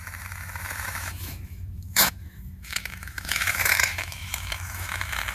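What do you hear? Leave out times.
Foam gun dispensing Aquascape black waterfall foam sealant from a pressurised can into a gap between rocks, hissing and crackling in spurts as the trigger is worked.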